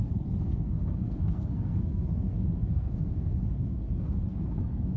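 Steady low rumble of an Airbus A330-300's engines and airflow heard inside the cabin from a window seat over the wing, on final approach with flaps extended.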